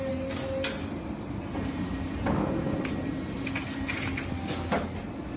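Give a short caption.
Excavator diesel engine running steadily under hydraulic load while its hydraulic scrap shear works on a steel beam.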